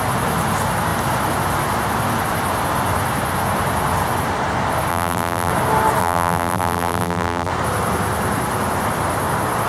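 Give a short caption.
Insects, likely bush crickets, chirring in one unbroken high-pitched band that stops briefly a few times, over a steady low rumble of background noise.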